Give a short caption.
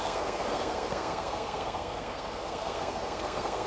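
Steady idling rumble of a semi truck's diesel engine, with no sharp knocks or changes.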